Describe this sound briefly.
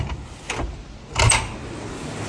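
A glass balcony door being opened.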